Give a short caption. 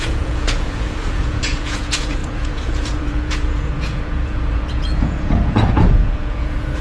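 Alloy wheel and tyre being lifted and fitted onto the hub studs: scattered light knocks and clicks.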